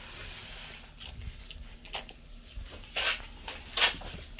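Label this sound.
rustling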